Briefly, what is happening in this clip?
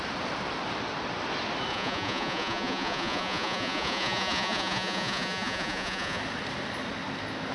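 City street traffic noise.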